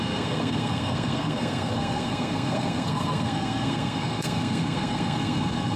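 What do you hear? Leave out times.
Steady background hum with a few light clinks of a metal ladle against a ceramic soup bowl.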